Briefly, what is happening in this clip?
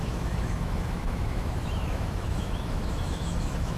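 Small birds chirping and singing on and off over a low, steady background rumble.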